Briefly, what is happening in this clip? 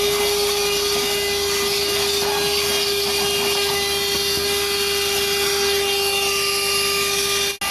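Voroly 120 W 12 V handheld car vacuum cleaner switched on, its motor whine rising quickly to a steady high pitch while vacuuming a car seat.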